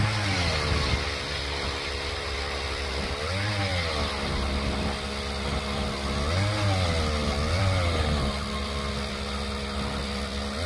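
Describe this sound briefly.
Two 10-inch ice augers drilling through lake ice together: a Jiffy gas auger's engine running hard.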